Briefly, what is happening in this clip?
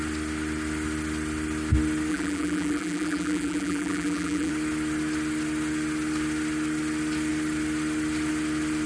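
Steady electrical hum, one pitched tone with its overtones.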